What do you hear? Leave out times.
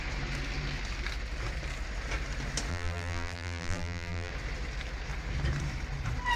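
Engine of a heavy log truck running steadily under load as the loaded truck creeps forward.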